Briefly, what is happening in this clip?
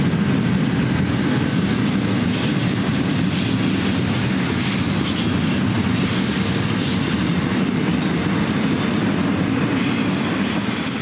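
Double-stack intermodal container well cars rolling past, with a steady rumble of steel wheels on rail.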